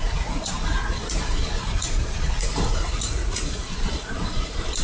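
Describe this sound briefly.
Irregular clicks of a computer mouse, some in quick clusters, over a steady low background hum.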